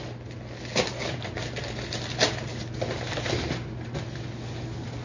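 A plastic mailer bag being handled and opened: rustling with a few sharp clicks spread through, the loudest about a third of half a second in.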